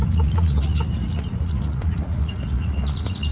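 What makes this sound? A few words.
goat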